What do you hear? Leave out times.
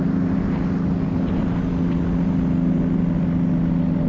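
Paramotor engine and propeller running steadily in flight, a constant loud drone with a few fixed pitches over a rushing noise.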